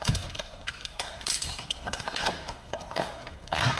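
Utility knife slicing through a thick clear plastic parts package, then the plastic being pulled open with irregular crinkling and crackling; the loudest burst of crackling comes near the end.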